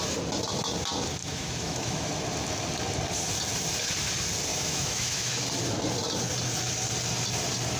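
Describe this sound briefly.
A metal ladle is scraping and clanking against a wok as shredded cabbage is stir-fried over a high gas flame.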